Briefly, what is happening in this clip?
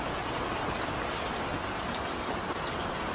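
Steady rain falling: a continuous hiss with many small drop taps scattered through it.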